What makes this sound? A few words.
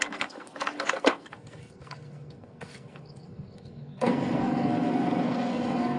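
wood lathe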